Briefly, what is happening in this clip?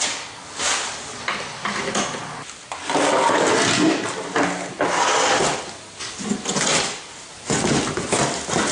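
Car radiators with plastic tanks being handled on cardboard.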